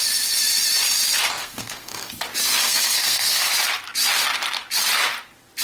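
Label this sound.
toy excavator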